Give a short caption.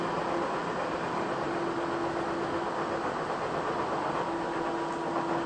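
Tokyu 8500-series electric commuter train running at speed, heard from on board: a continuous rumble of wheels on rail with steady whining tones from the running gear.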